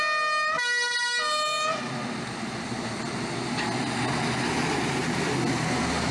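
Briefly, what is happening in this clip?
Fire engine's two-tone siren (German Martinshorn) sounding in alternating tones as the truck approaches.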